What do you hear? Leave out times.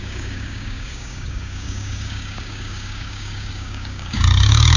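Tractor engine running steadily.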